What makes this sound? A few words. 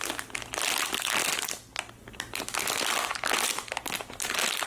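plastic bag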